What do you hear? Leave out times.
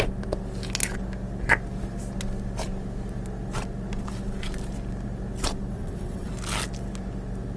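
Slime being worked with fingers in a small plastic cup.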